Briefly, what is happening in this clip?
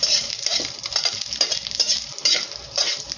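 Small dried anchovies (dilis) frying in hot oil in a metal pot, sizzling steadily, while a metal spatula stirs them, scraping and knocking against the pot in irregular strokes.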